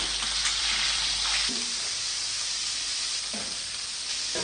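Chicken pieces sizzling as they fry in oil in a stainless steel pot, a steady hiss that drops slightly in level about two seconds in, with a couple of soft knocks near the end.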